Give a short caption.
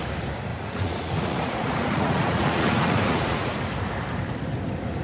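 Sea waves and wind.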